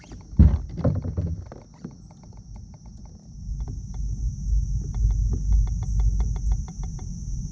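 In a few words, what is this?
kayak paddle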